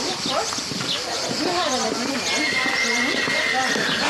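A horse's hoofbeats on a sand arena surface, with people talking in the background. A steady high tone comes in about halfway through and holds.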